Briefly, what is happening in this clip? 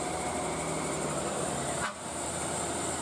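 Diesel engines of old, heavily loaded Mitsubishi Canter sand dump trucks pulling hard uphill through loud 'umplung' exhausts, a steady, heavy running whose pitch shifts slowly as the trucks climb.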